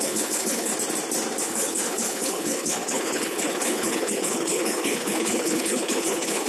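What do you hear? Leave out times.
Suzuki Satria 120's two-stroke single-cylinder engine idling steadily through a Mams aftermarket exhaust with an expansion chamber and carbon silencer, giving a fast, even popping beat.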